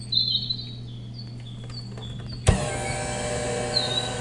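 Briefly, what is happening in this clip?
Electric hand mixer running, its beaters whirring through cake batter in two stretches.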